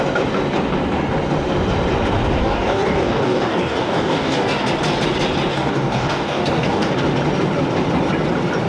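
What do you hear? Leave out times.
Train passing close by.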